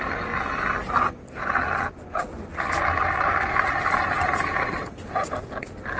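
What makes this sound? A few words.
robot motor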